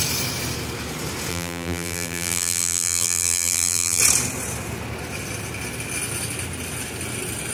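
Farmall tractor engine running steadily as the tractor climbs onto a tilting balance-beam platform. About two seconds in, a loud hiss joins it for nearly two seconds.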